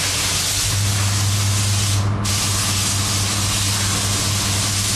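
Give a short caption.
Paint spray gun hissing as a coat is sprayed onto a car bumper, the hiss cutting out briefly several times between passes.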